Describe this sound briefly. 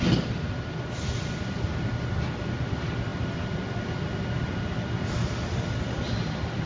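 Steady drone of powder-plant machinery with a constant high whine while an automatic bagging machine fills a 25 kg sack with urea resin powder.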